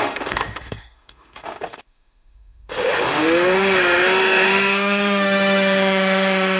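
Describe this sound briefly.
Sharp Twin Energy vacuum cleaner motor starting with a rising whine and running at a steady high whine.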